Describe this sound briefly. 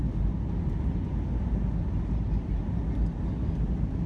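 Cabin noise of a Boeing 737 airliner rolling out on the runway just after touchdown, with its ground spoilers raised.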